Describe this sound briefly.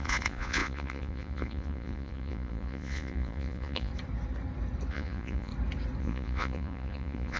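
Close-up eating sounds: chewing, with scattered clicks and short scrapes of a plastic fork in a foam cup.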